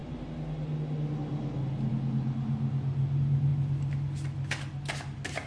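A low steady hum that swells and then fades, with a few short clicks of tarot cards being handled near the end.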